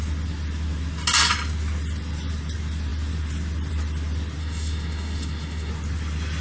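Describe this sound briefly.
A ceramic serving platter clinking and clicking a few times as it and the fried samosas on it are handled, over a steady low hum.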